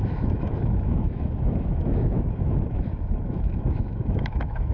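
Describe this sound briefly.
Wind buffeting the microphone of a bike-mounted action camera on a road bicycle: a loud, constant rumbling rush.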